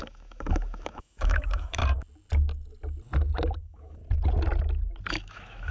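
Water sloshing, gurgling and splashing around an underwater camera as pike strike at lures. It comes in short pieces that change about every second, with deep rumbling and sharp knocks.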